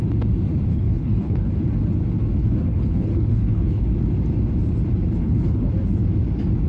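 Steady low rumble of a Ryanair Boeing 737's jet engines and rushing airflow, heard from inside the passenger cabin on the landing approach.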